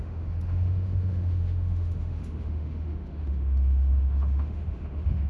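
Distant jet rumble from an Airbus A220-100's Pratt & Whitney PW1500G geared turbofans as the airliner climbs overhead: a low, continuous rumble that swells a couple of times.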